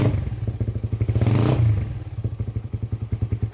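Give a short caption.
Underbone motorcycle engine with a reground racing camshaft, heard at the exhaust.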